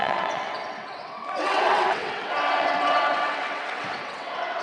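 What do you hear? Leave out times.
Basketball game sound in an echoing sports hall: the ball bouncing on the court, crowd noise and a voice talking.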